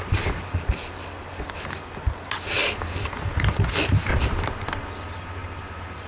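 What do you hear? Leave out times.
Handling noise: irregular knocks and clicks as the camera is moved about on metal scaffolding, over a low steady hum.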